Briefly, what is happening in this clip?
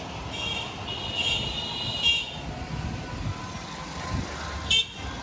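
Road traffic.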